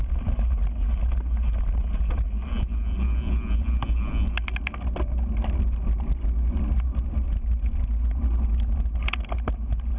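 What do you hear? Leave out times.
Steady wind rumble on a GoPro's microphone during a mountain bike ride on dirt singletrack. Frequent clicks and knocks from the bike rattling over the rough trail.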